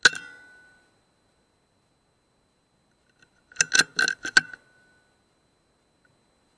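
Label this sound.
air rifle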